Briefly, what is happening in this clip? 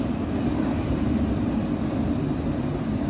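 Tram running on its rails with a steady, loud rumble.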